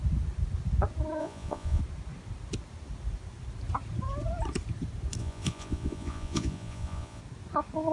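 Domestic hen clucking: a few short clucks spaced a few seconds apart, over a low rumble of handling noise.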